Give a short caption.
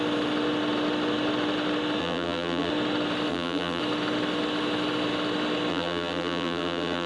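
Electric food processor running steadily with a constant motor whine over a whirring hiss.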